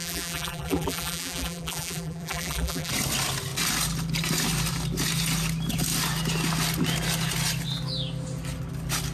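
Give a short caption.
Scattered clicks and knocks of hands working on an HVAC unit over a low hum.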